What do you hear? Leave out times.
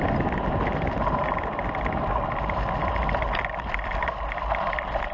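Steady wind buffeting the microphone of a camera riding fast down a rough dirt track, with a continuous rumble from the ride over the ground.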